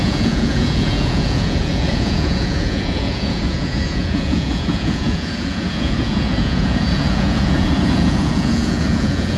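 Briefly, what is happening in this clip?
Manifest freight train's cars (tank cars, covered hoppers, boxcars) rolling past on steel wheels in a steady, loud rumble, with strong wind buffeting the microphone.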